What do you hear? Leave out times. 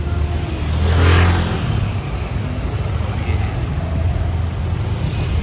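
Road traffic: cars and motor scooters running past close by in a steady low rumble.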